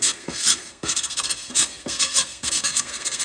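Felt-tip marker writing a signature on a sheet of paper: a quick run of short, scratchy pen strokes.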